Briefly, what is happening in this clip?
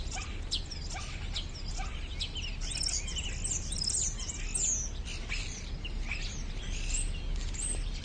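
Spring birdsong.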